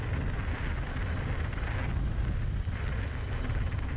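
Steady wind buffeting an action camera's microphone, with rumble from a hardtail mountain bike rolling over a dirt and gravel trail; the hiss swells and fades every second or so.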